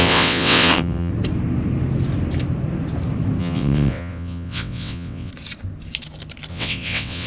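Rustling, then a run of small clicks and taps from hands working at a car's plastic glove compartment. A low steady hum sits underneath until about three and a half seconds in.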